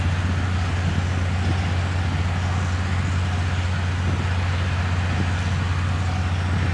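Heavy diesel engines running steadily at a drilling rig: a constant low drone with a deep hum, swelling briefly near the end.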